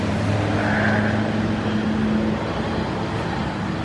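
A steady low machine hum with a faint higher sound briefly about a second in.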